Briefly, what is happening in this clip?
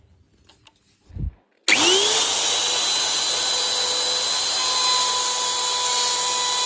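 Bosch plunge router spinning up with a rising whine.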